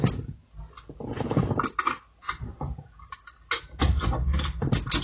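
Hard plastic clicks and rattling as a Honda CR-V power window switch is handled and its wiring connector is pushed into the door harness, with a sharp click near the end as the connector latches.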